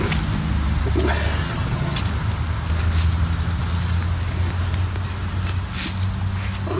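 A steady low vehicle-engine hum, with a few faint scrapes and clicks of a hand digger working gravelly soil.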